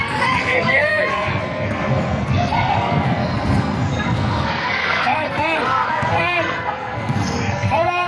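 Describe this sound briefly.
Sounds of a basketball game in an echoing sports hall: sneakers repeatedly squeaking in short chirps on the court floor, the ball bouncing, and players and spectators calling out.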